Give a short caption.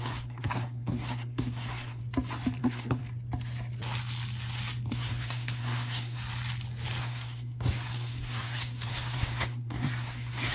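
Gloved hands kneading raw ground pork mixed with chopped vegetables in a stainless steel bowl: wet squelching and crackling with many small clicks, worked until the mixture turns sticky.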